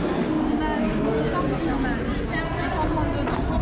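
Background chatter of many visitors' voices overlapping, with no single speaker standing out, and one sharp click about three and a half seconds in.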